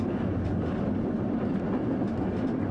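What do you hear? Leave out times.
Train running along the track, heard from inside the driver's cab: a steady rumble of wheels on rails with occasional faint clicks.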